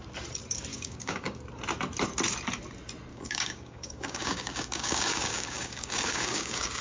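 Keys jangling and a metal PO box door being unlocked and opened, with a series of sharp clicks and clinks. About five seconds in comes the crinkling of a plastic poly mailer being pulled out of the box.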